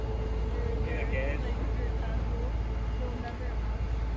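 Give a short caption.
A riverboat's engine running steadily: a deep, even rumble with a constant hum over it, while voices chatter indistinctly in the background.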